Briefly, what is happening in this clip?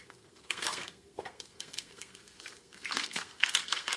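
Crinkling of the inner packets of instant vanilla pudding mix as they are opened and emptied, in short irregular bursts with quiet gaps between.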